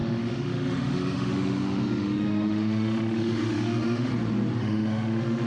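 Small two-cylinder Fiat 500-based race cars running hard at high revs and accelerating toward the listener. Their engine pitch climbs gently, then breaks briefly about four seconds in.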